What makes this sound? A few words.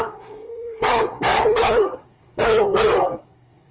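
dog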